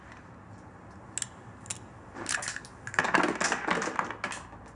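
Handling noise from a small revolver: a couple of light clicks, then a spell of rustling, clattering movement as the gun is drawn and held up.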